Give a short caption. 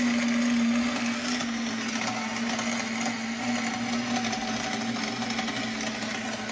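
Countertop blender running steadily.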